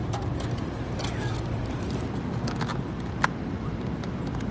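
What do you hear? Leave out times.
Steady street background noise with a few short, sharp clicks and taps scattered through it.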